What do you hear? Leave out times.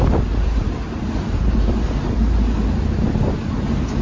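Wind buffeting the microphone over the steady low drone of a ferry's engines, with water rushing and splashing in the boat's wake.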